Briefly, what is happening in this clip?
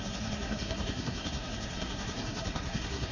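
Military helicopter in flight, heard from its open cabin door: the rapid, steady chop of the rotor blades over a constant high whine.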